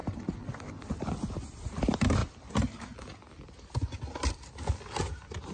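Boots crunching and thudding unevenly in deep, fresh snow: a string of irregular steps, loudest a couple of seconds in and again near the end.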